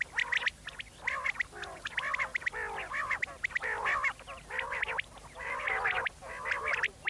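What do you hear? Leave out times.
Rain quail (batair) calling: many short calls in quick succession, overlapping like a flock.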